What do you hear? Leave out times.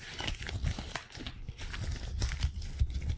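Disposable rubber gloves rubbing and crinkling in fast hand movements close to a microphone: a dense run of rapid clicks and rubbing.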